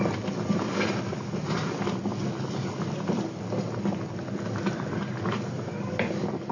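Chicken karahi, chicken in tomato purée and oil, bubbling in the pan with many small pops as it cooks; a single sharper click about six seconds in.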